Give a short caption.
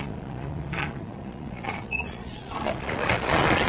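Hot Wheels blister packs (cardboard cards with plastic bubbles) rustling, crackling and clattering against each other as a hand sorts through a bin of them. The clatter comes in irregular spurts over a steady low hum.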